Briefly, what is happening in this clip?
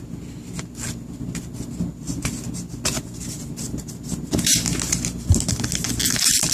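Foil trading-card pack wrapper being torn open and crinkled in the hands. A few faint handling clicks come first.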